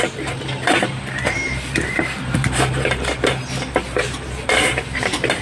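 Raw rohu fish steaks being picked up and turned by hand on a stainless steel plate, giving a string of irregular light clinks and knocks against the metal, the loudest about half a second in.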